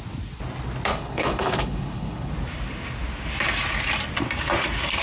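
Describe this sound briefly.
Plastic rain-gutter and board track pieces handled and knocked against a stone bench top.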